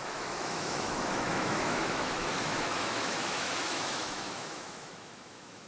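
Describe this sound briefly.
Ocean surf on a sandy beach: one wave breaking and washing up the shore.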